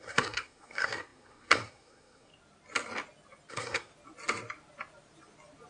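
Kitchen knife dicing a cayenne pepper on a plastic cutting board: about eight knife strikes against the board at an uneven pace.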